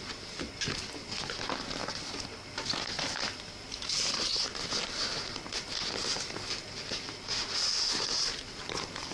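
Clear plastic LP outer sleeve crinkling and rustling as a cardboard record jacket is slid and handled inside it, with scattered small clicks and louder rustles about halfway through and again near the end.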